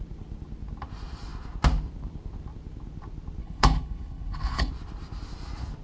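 Razor blade cutting down through the carbon-skinned foam core wing, hard going through the unidirectional carbon: faint scraping strokes with two sharp clicks about two seconds apart.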